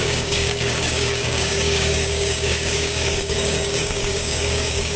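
Stick-welding arc from a Mitsushi MIT-300S inverter welder, crackling steadily, with a faint steady hum underneath.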